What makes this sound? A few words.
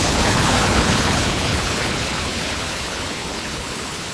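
noise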